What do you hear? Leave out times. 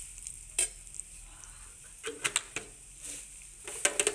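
Spices and roasted gram frying in hot oil in a metal kadai: a steady sizzle, with a metal slotted spoon now and then scraping and clinking against the pan as they are stirred.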